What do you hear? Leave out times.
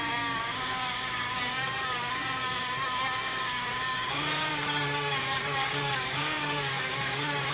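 Handheld rotary tool running at high speed with a small disc pressed against a metal ferrule ring.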